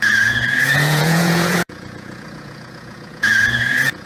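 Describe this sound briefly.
Dog giving repeated loud vocal cries that sound like a car engine revving and tyres squealing.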